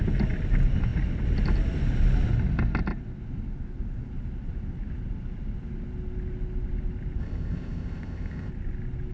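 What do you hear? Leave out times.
Airflow rushing over the microphone of a camera mounted on a flying hang glider.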